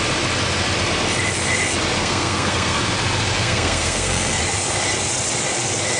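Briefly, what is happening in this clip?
Purpose-built last-sanding machine running steadily, its motor and sanding-belt drums giving a constant hum and rush.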